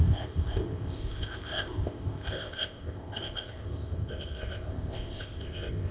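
A person drinking from a glass in steady gulps, heard as a run of faint swallowing clicks, with a low steady rumble underneath that grows louder toward the end.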